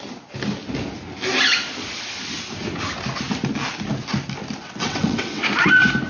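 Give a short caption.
Packaging rustling and scraping as an electric oven in foam end caps and plastic wrap is pulled up out of its cardboard box.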